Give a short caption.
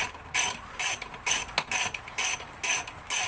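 Socket ratchet on an extension with a 10 mm socket, ratcheting a bolt out.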